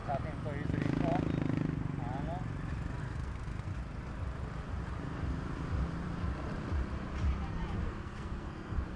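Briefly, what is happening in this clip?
Motorcycle and car traffic heard from a moving scooter: a steady low engine and road rumble.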